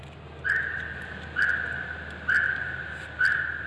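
A high, flat tone repeating about once a second, four times, each note starting sharply and trailing off.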